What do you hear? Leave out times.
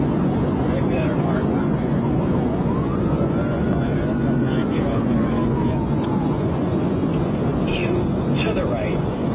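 Loud, steady wind and road noise inside a Florida Highway Patrol car travelling at over 100 mph and slowing.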